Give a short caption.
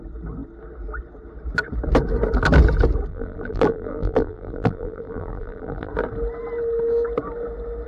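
Wind and water rushing past a Blaze sailing dinghy, muffled, over a steady hum.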